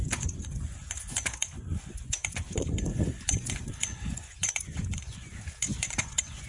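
Footsteps on a dry dirt trail strewn with dead leaves: irregular crunches and clicks over a low rumble.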